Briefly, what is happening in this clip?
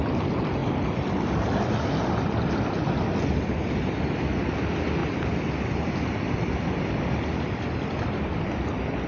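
Steady wind rumbling on the microphone over water sloshing as people wade through shallow sea.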